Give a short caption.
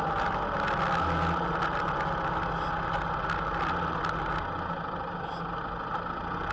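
Honda Interceptor 700 V4 motorcycle engine winding down with wind noise as the bike slows.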